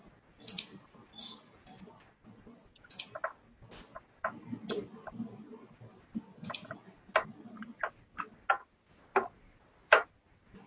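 Irregular sharp clicks, about a dozen, scattered unevenly over a faint, quiet background.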